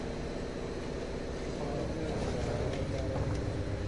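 Steady low mechanical hum of a liquid soap filling machine running, with a few constant tones above it and no distinct strokes or clicks.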